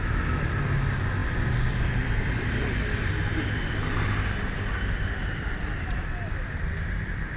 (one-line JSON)
{"title": "內湖區湖濱里, Taipei City - soundwalk", "date": "2014-03-19 19:15:00", "description": "Walking along the lake, People walking and running, Traffic Sound, Frogs sound\nBinaural recordings", "latitude": "25.08", "longitude": "121.58", "altitude": "10", "timezone": "Asia/Taipei"}